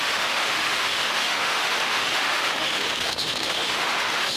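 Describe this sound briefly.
Loud, steady rushing noise of wind and road vibration hitting the microphone of a handlebar-mounted camera on a bicycle descending at speed.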